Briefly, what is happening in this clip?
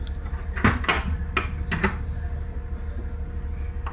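A cabin door being handled.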